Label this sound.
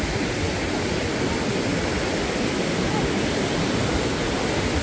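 ocean surf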